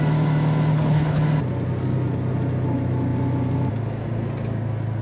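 Side-by-side UTV engine running steadily as the vehicle drives over farm ground, heard from on board. Its drone jumps abruptly to a new pitch twice, about one and a half and four seconds in.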